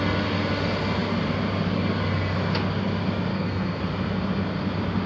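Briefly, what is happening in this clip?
The Volvo D6D six-cylinder diesel engine of a 2004 Volvo EW180B wheeled excavator running at a steady speed.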